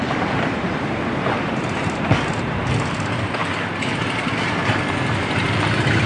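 City street traffic: a steady wash of car and engine noise from the avenue below, with one sharp click about two seconds in.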